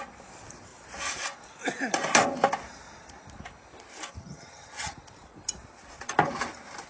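Several short scraping and rubbing strokes, with light knocks, as a pencil and a metal speed square are worked along a length of painted metal roof trim; the loudest strokes come about one and a half to two and a half seconds in.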